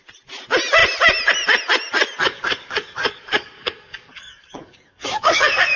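Laughter in two bouts, each a fast run of short, high-pitched 'ha' pulses; the second bout starts about five seconds in.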